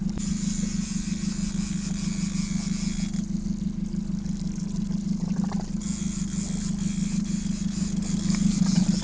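Boat's outboard motor running steadily at low speed, an even low hum, with a hiss over it that comes and goes.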